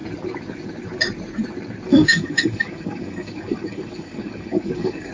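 A few light clinks from a ceramic tea mug being handled, the loudest about two seconds in, over quiet room noise.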